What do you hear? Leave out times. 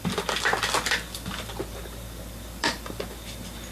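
Plastic shrink wrap crinkling and foil card packs rustling as a 2019 Panini Chronicles Baseball hobby box is opened and its packs pulled out, with a few sharp taps.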